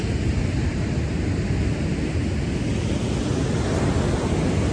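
Ocean surf breaking and washing over rocks: a steady rushing noise with a heavy low rumble.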